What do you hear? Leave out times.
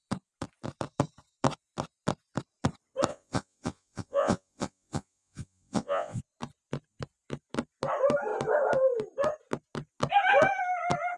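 Puppies eating rice from bowls.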